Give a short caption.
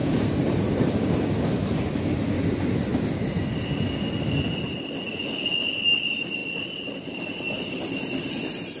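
Freight train of covered hopper cars rolling past close by: a steady rumble of steel wheels on rail.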